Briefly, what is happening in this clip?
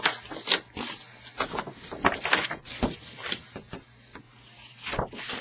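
Paper envelope being torn open and its paper contents handled: irregular sharp rips and crinkling rustles with short pauses.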